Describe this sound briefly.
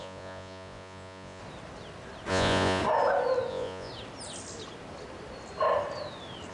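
A rooster crowing several times, faintly.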